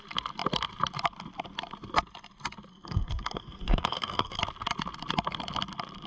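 Irregular clicks and knocks over steady wind and rain noise on an action-camera microphone during a motorcycle ride in the rain, with a heavier low rumble and thud about three and a half seconds in.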